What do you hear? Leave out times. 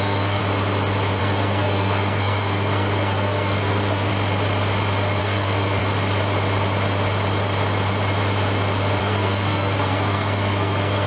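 Countertop soft-serve ice cream machine running while soft serve is dispensed into a cone: a steady low electric hum from its motor and refrigeration compressor, with a faint high whine.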